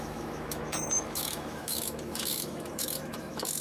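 Ratchet wrench clicking in short strokes, about two a second, as a bolt on the motorcycle engine's top end is worked, after a single sharp metal click.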